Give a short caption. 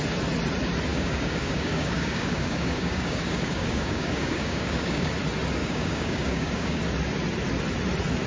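Steady rush of a fast mountain river running over rocks.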